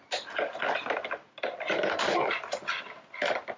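Scissors snipping at the ties holding a plastic blister pack to a toy, with plastic packaging crinkling and rustling as it is handled: a run of short, sharp clicks and snips.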